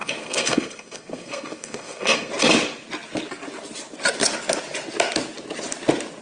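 Irregular clicks and crinkling rustles of cardboard and plastic toy packaging being handled while twist ties are worked loose, with the loudest cluster a little over one and a half seconds in.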